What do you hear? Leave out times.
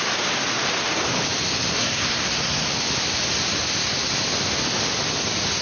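Maruti 7.5 hp two-cylinder air compressor with its 500-litre tank running, a steady noisy rush with hiss.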